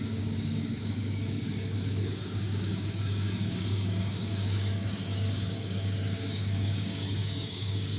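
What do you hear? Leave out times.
Steady running hum of industrial machinery.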